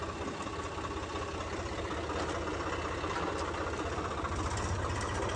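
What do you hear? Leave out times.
Swaraj 855 tractor's three-cylinder diesel engine idling with a steady low throb and a couple of light knocks.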